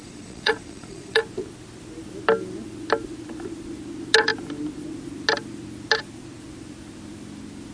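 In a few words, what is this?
knocks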